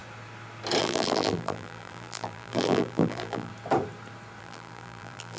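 Tongue-and-groove pliers gripping and turning the metal coupling nut of a washing machine hose onto a water hammer arrestor, tightening it about half to a full turn past hand tight. Three short scraping turns with small clicks between them.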